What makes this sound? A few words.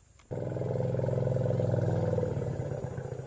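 insects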